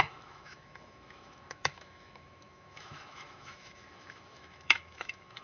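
A few sharp plastic clicks and taps as a handheld radio's plastic housing and chassis are handled and pressed together, with a faint rustle in between; the loudest click comes about four and a half seconds in, followed by two small ones. A faint steady high hum sits underneath.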